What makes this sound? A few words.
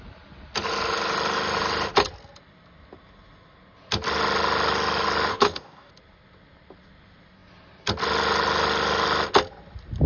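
sewing machine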